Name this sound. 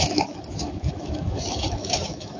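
paper wrapping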